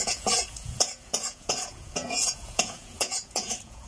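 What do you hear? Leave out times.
Spatula scraping and stirring onions and green chillies frying in an iron kadai, in quick, irregular strokes with a light sizzle underneath.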